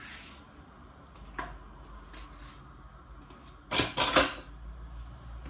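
Kitchen cutlery clatter as a knife is fetched: a few light knocks, then a short burst of clinking about three and a half seconds in.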